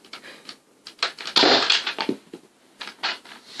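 A Nerf Mega blaster firing a mega dart: one sharp shot about one and a half seconds in, followed by a few light clicks and knocks.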